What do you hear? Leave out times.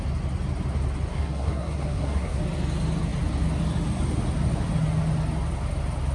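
Steady low rumble of vehicles at a truck-stop diesel pump while fuel runs through the nozzle into a pickup's auxiliary fuel tank.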